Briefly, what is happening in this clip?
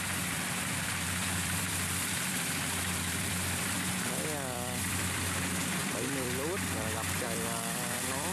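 Kubota combine harvester's diesel engine running steadily under load while cutting rice, a loud, even low hum.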